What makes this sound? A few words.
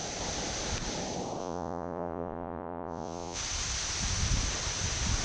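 waterfall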